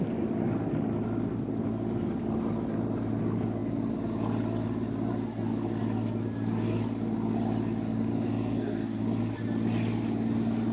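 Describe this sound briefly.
Engine of a small passenger ferry launch running steadily under way, a low, even drone.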